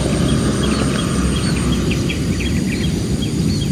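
Outdoor ambience: a steady low rumble with small birds chirping in short, high notes, repeated every half second or so.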